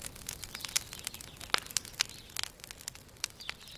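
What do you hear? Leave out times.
Irregular crinkling and crackling of a cloth blanket being handled and lifted: many small clicks at uneven intervals, a few sharper ones, over a faint low rumble.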